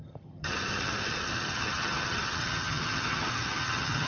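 Ryobi cordless drill running flat out with a small propeller on its chuck, used as a surface drive: a steady motor whine over the hiss and splash of the prop churning water into spray. It starts suddenly about half a second in and holds steady.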